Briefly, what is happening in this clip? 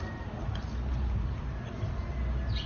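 Someone eating freshly picked green mango: scattered sharp crunches and clicks of chewing and of the slices being dipped in a small bowl, over a low steady rumble.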